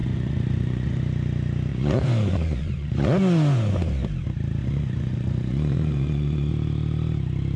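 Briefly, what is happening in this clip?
Yamaha MT-09 three-cylinder engine breathing through a Roadsitalia titanium full exhaust system.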